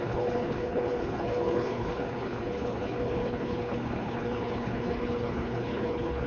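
Passenger coaches rolling slowly past as a train pulls out: a steady rumble of wheels on rail, with a few steady tones held above it.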